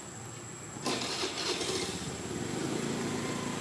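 An engine comes in suddenly about a second in and keeps running steadily, growing slightly louder.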